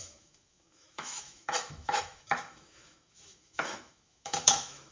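Kitchen knife scraping and tapping on a wooden cutting board as chopped scallions are swept off it into a glass bowl: a string of about seven sharp knocks and scrapes, the loudest a little before four and a half seconds in.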